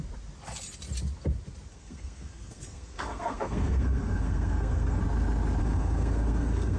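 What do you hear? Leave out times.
A few knocks and clicks.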